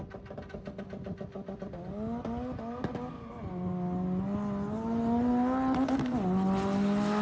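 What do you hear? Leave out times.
Street-legal car launching down a quarter-mile drag strip at full throttle. The engine's pitch climbs and drops back at each of about three upshifts.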